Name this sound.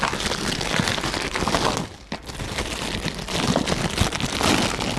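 plastic bag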